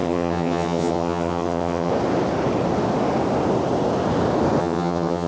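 Ocean surf washing in at the water's edge: a steady rush of breaking waves, easing slightly near the end.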